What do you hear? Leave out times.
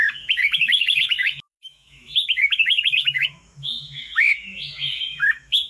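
Red-whiskered bulbul singing.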